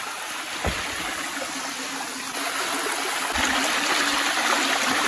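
Spring water running out of the rock and trickling down over stone in a steady rush, which grows louder about two-thirds of the way in. A single soft thump comes about half a second in.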